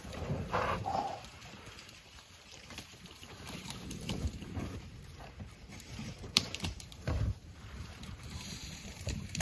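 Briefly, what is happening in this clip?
Elephants stripping and chewing bark from a felled marula trunk: irregular crunching, rustling and snapping, with a few sharp cracks.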